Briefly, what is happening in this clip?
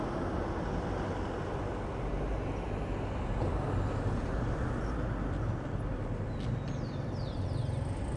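City street traffic: cars passing on the road, the rumble swelling and fading.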